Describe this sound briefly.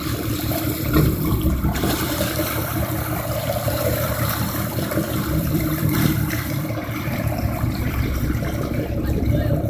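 A boat's engine running under a steady rush of water and wind noise.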